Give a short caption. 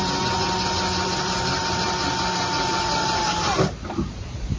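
Cordless drill running steadily at speed as it bores a tiny pilot hole for a spoiler screw.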